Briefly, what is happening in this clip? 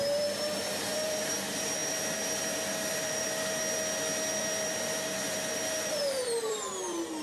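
Vacuum cleaner switched on and off.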